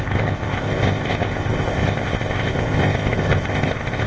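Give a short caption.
Kawasaki Concours 14's inline-four engine running steadily at cruising speed, heard with wind rush from riding.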